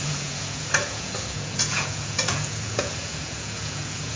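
Silicone spatula stirring food in a nonstick wok over the sizzle of frying, with several sharp knocks of the spatula against the pan, over a steady low hum.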